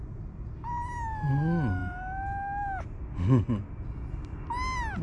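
A very young kitten, about 25 days old, crying with high, thin mews. One long drawn-out cry starts about half a second in and lasts about two seconds, sagging slightly in pitch; a shorter one follows near the end. Shorter, lower calls come in between.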